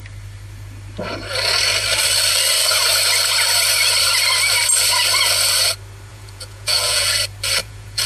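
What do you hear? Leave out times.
Noisy, scraping audio played back from a Betacam SP tape on a Sony BVW-35 recorder. It cuts out abruptly several times and comes back just as suddenly, over a steady low hum.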